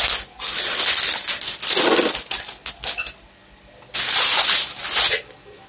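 Brown paper food wrapping rustling and crinkling as it is handled and folded, in two main spells: from about half a second in to near the three-second mark, and again around four to five seconds.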